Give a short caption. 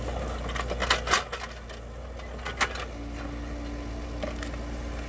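Hitachi EX30UR mini excavator's diesel engine running under load, with a steady hydraulic whine that comes and goes as the arm works, while the bucket digs around a tree stump to cut its roots. Sharp knocks come in several clusters as the bucket strikes soil and roots.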